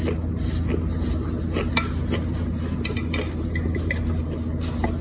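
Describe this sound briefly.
A spoon clinking and scraping in a glass baking dish as it breaks up and scoops dry cornstarch crumbles.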